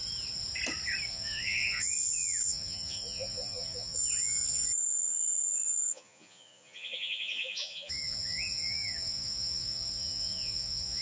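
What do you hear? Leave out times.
Forest ambience: a steady high-pitched insect drone with many short bird chirps over it. Louder stretches of high insect buzz come and go abruptly, and there are a few faint taps.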